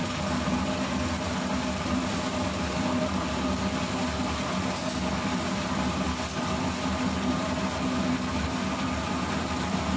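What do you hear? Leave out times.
Milking shed machinery running steadily: a constant hum with several steady tones that does not change.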